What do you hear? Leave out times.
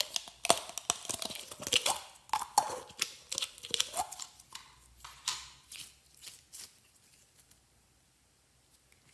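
Hands handling and opening plastic containers, a red makeup compact and a clear plastic tub, making irregular clicks, crackles and scraping.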